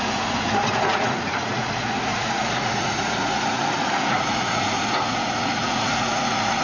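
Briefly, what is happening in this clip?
Kobelco hydraulic excavator's diesel engine running steadily under working load, with hydraulic hiss as the machine digs and swings.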